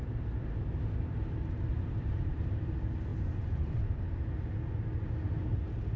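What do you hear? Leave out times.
Steady low rumble of road and engine noise inside a car's cabin as it cruises along a highway.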